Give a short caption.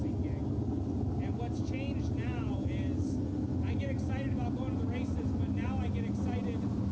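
A man talking over a steady, unbroken low engine drone.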